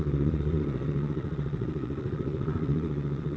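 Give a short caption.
CFMOTO 300SR single-cylinder motorcycle engine running steadily at low revs as the bike rolls slowly away.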